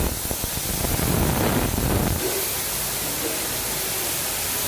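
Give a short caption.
Compressed-air spray gun hissing steadily as it sprays glaze onto a ceramic wash basin.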